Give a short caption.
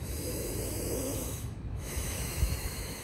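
People doing Wim Hof Method power breathing together.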